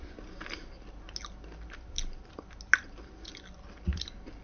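Chewing a thick, soft chocolate chip cookie, with irregular sharp wet mouth clicks and smacks. The cookie is dense and hard to chew.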